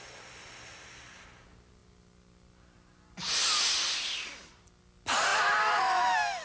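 A woman's forceful, exaggerated exercise breathing: a loud hissing breath about three seconds in, then a louder open-mouthed breath near the end that turns into a voiced groan falling in pitch.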